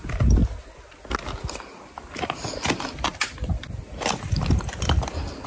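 Footsteps in sneakers crunching over loose chalk rubble and stones, with irregular sharp clicks of chalk pieces shifting underfoot and a few low thumps.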